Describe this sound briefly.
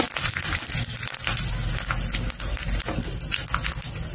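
Tadka sizzling in hot oil in a small steel tempering pan.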